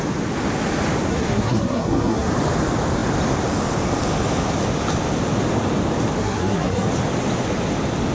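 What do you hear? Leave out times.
Ocean surf breaking on the beach, with wind buffeting the microphone.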